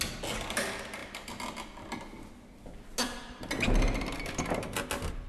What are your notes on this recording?
The same elevator from ground floor to 5th floor